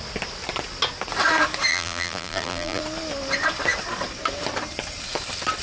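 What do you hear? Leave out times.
Stir-frying in a wok: a steady sizzle with the scrape and clack of a wooden spatula.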